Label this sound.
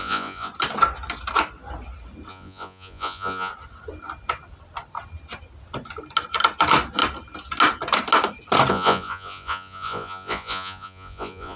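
electronics handling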